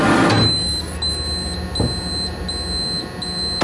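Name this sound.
laser printer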